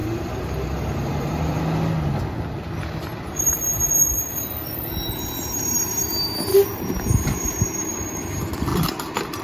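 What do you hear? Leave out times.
Freightliner garbage truck with a Heil PT1000 rear-loader body running.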